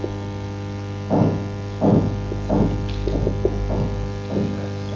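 Steady electrical mains hum, with a series of faint short scrapes from a marker pen writing on a whiteboard.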